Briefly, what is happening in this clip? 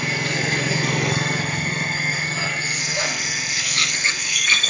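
Newborn puppies whining and squeaking in short cries as they jostle to nurse from their mother.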